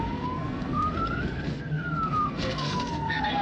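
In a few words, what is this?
siren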